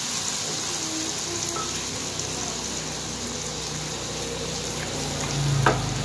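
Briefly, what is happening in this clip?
Ground spice paste sizzling as it stir-fries in hot oil in a wok, stirred with a spatula that taps against the pan a couple of times.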